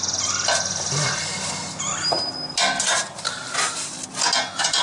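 Sharp small metal clicks and clinks from hand cutters worked at the zip ties on a compressed exhaust flange spring, a few scattered clicks about three seconds in and a quicker cluster near the end.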